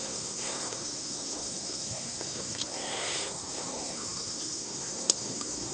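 Steady high-pitched drone of an insect chorus outdoors, with a few short sharp clicks, the loudest about five seconds in.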